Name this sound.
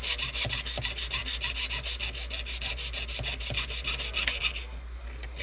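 jeweler's saw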